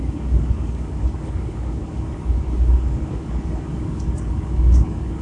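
Steady road and engine rumble heard from inside a moving car's cabin, with a low buffeting rumble that swells now and then.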